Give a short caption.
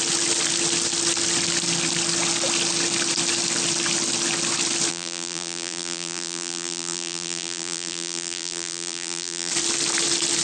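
Floating fountain spraying water that falls back onto the surface of a pool: a steady splashing hiss with a patter of drops.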